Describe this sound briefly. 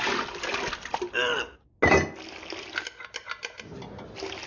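A rapid run of chore sounds cut close together: wooden and metal thunks and clunks, with water sloshing and pouring between them.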